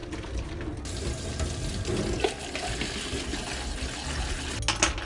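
Boiled glutinous rice balls and their water poured into a mesh strainer, then a kitchen tap running a steady stream of cold water over them in a glass bowl in a stainless steel sink. Near the end, several sharp clinks as ice cubes are dropped into the glass bowl.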